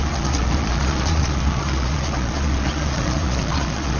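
Boat engine running steadily, a constant low hum under a haze of wind and water noise.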